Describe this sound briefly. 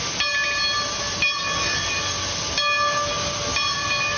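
Steam locomotive venting steam with a steady loud hiss.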